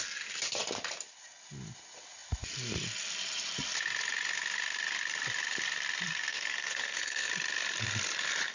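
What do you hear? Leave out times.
Battery-powered toy train motors whirring and rattling on plastic track, with sharp clicks and clatter from wheels and plastic parts. Two engines push against each other under load.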